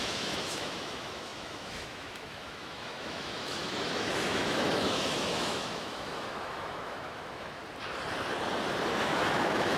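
Surf breaking on a shingle beach, swelling twice, about halfway through and again near the end, with wind buffeting the microphone.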